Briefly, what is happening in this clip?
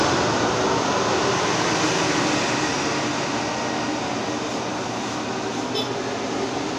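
Steady rumble of street traffic.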